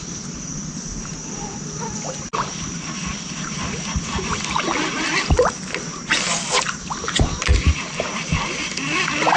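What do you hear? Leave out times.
Scattered sharp clicks and knocks over a faint, steady high-pitched buzz.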